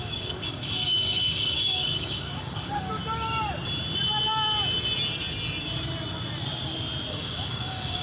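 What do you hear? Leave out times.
Busy street crowd: many motorcycle and car engines running together, with horn toots and people's voices shouting over a steady rumble.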